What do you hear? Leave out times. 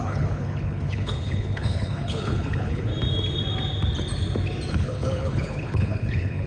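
A basketball game on a hardwood gym court: a ball bouncing and short sharp strikes through the play, with players' and onlookers' voices calling out over a steady low hum.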